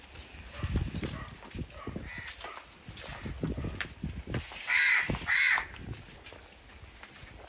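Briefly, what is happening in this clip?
Birds calling in a rural farmyard.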